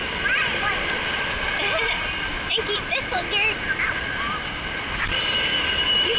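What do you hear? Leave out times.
Busy water-park ambience: distant children's voices and calls scattered over a steady wash of background noise.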